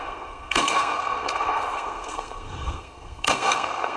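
Two shotgun blasts from a Browning Silver Hunter 12-gauge semi-automatic firing buckshot at a thrown clay, just under three seconds apart, each trailing off in a short echo.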